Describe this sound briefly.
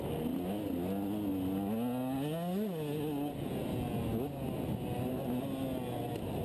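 KTM 125 EXC two-stroke single-cylinder enduro engine, heard from the rider's helmet, revving up and dropping back over and over as the rider accelerates and shuts off between corners and jumps on a tight dirt track.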